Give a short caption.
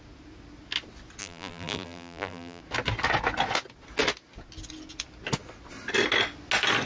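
Small metal screws and RC wheel parts handled by hand on a cutting mat: scattered light clicks and clinks in short clusters.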